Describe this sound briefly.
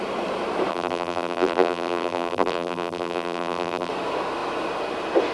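Railroad car rolling along the track: a steady rumble of wheels on rails, broken by a few sharp, unevenly spaced clicks as the wheels cross rail joints.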